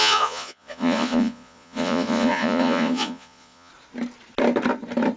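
An animal growling in loud rough bursts: a short one, a long one of about a second and a half, then two shorter ones, with brief pauses between.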